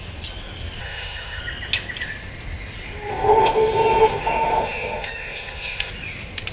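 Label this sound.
howler monkey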